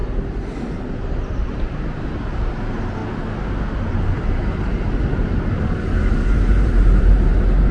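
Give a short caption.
A car approaching.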